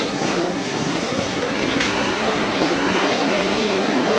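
Ocean surf washing under a fishing pier, a steady rushing noise, with wind on the microphone.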